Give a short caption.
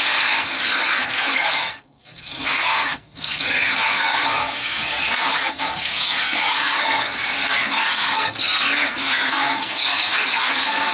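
Hand milking a cow.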